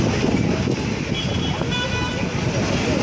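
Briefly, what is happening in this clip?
Downtown street traffic heard from above: a steady din of engines and voices.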